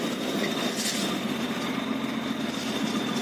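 Nissan UD truck's turbo diesel engine running steadily, heard from inside the cab, with a faint steady high whistle from the turbo.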